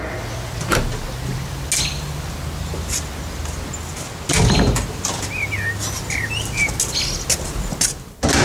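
A few knocks and clicks from a bicycle being pushed and parked, the loudest a single thump about four and a half seconds in and another near the end, with a few short bird chirps between.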